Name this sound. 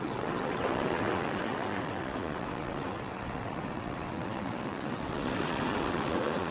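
ocean waves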